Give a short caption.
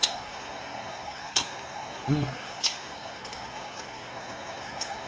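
Eating raw kamias (bilimbi) fruit.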